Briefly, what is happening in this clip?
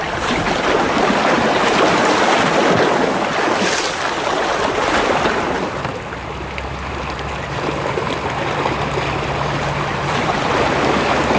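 Steady rushing noise like surf or running water.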